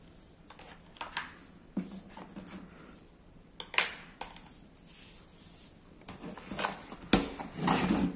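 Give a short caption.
Hands handling plastic laptop casings and a 2.5-inch laptop hard drive on a wooden table: scattered clicks, taps and knocks.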